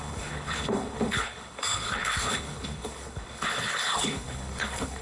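A utensil scraping and clinking against a glass mixing bowl as thick peanut butter cookie dough is stirred by hand, in irregular strokes with a sharp clink about one and a half seconds in.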